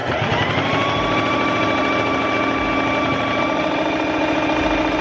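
Singer electric sewing machine running a long stitch at steady speed: the motor whirs up within the first moment, holds an even whir with the fast chatter of the needle, and winds down at the very end.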